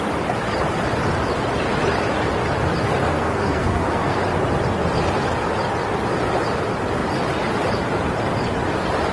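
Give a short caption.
Steady rushing water noise, even throughout, with faint regular ticks high in the sound.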